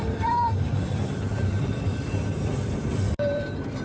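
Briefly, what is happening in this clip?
Narrow-gauge passenger train running along its track: a continuous low rumble and clatter of the wheels and carriages.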